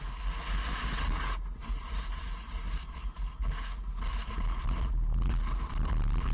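Wind buffeting the microphone, with the rushing hiss of powder snow as the camera moves fast downhill through deep snow; the hiss briefly drops out twice.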